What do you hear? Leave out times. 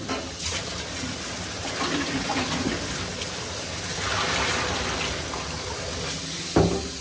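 Tap water running into a stainless steel sink while a large metal can of water is tipped and emptied into it, splashing.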